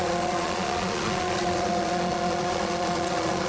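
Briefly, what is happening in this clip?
Homemade two-stage dust collector running: a steady motor hum over the rush of air through the ducting.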